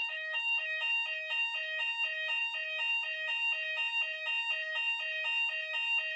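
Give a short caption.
Hochiki ESP addressable fire alarm sounders sounding a continuous, evenly repeating multi-tone alarm, set off by a smoke detector given test smoke spray.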